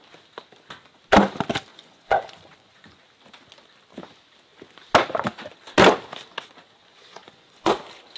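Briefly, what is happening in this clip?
Firewood being split with an axe on a wooden chopping block.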